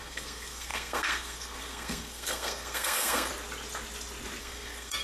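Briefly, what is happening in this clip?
Metal spoon clinking and scraping against a ceramic soup plate while stirring pirão, the thick manioc-flour and broth mush.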